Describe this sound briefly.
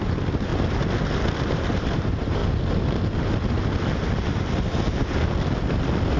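Steady wind rush on the camera microphone mixed with a Yamaha FJR1300AE motorcycle's inline-four engine and tyre noise, cruising at motorway speed.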